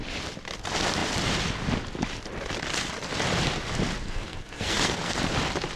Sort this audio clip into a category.
Sound effects > Human sounds and actions